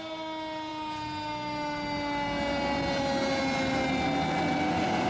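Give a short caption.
A fire engine's Federal Q mechanical siren winding down in a long, slowly falling wail.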